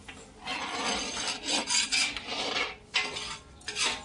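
A big pot of cook-up rice being stirred, with several scraping strokes along the bottom of the pot where the rice has begun to catch and stick.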